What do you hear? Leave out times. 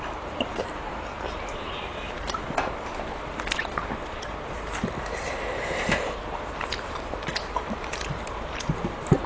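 Eating by hand: chewing and wet mouth sounds, with fingers pulling chicken meat off the bone and small clicks of fingers and bone against a steel plate.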